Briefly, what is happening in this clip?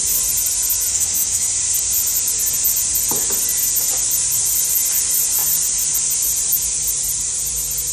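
Steady high hiss with a low hum underneath, and a few faint clicks and knocks spread through it.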